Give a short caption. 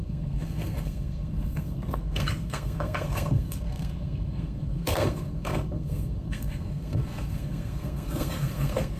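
Handling noise as a laptop in a hard plastic shell case is worked into a canvas tote bag: rustling cloth and scattered knocks and clicks of the case.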